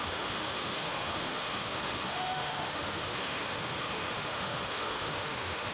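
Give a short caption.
Steady factory machinery noise from a running rubber hose extrusion line.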